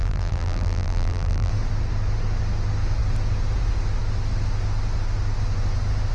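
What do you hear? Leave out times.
Piper Cherokee 180's four-cylinder Lycoming engine running steadily in flight, heard inside the cockpit as a low, even drone with a faint hiss of airflow above it.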